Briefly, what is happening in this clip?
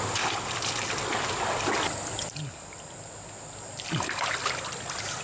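Hands groping through shallow muddy water, splashing and sloshing in quick irregular bursts over a steady trickle of water.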